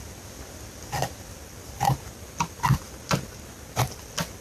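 Large knife slicing through a traíra's flesh and rib bones on a wooden cutting board while filleting it: faint, irregular clicks and crunches, about seven in a few seconds.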